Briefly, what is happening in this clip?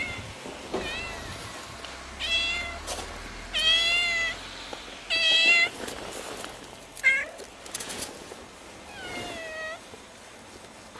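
Domestic cat meowing.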